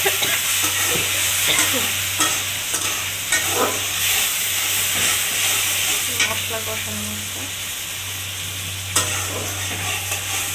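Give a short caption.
Potato and drumstick pieces frying in hot oil in an iron kadai, sizzling, while a metal spatula stirs and scrapes them with short clinks against the pan.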